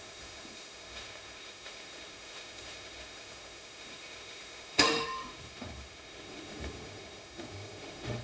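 Food sizzling as it fries in oil in a pan. About five seconds in comes a sharp metal clang that rings briefly, and there are a few low knocks.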